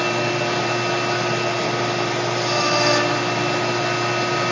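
GANNOMAT Index PSU CNC pocket-screw router running with its dust collection on: a steady whirring rush with a few held tones, and a brief swell about three seconds in.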